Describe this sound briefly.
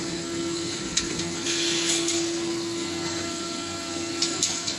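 Pillow packing machine running steadily while it wraps dishwasher tablets in water-soluble PVA film: a steady one-pitch hum over a hiss, with faint clicks from the mechanism. The hiss swells and drops several times.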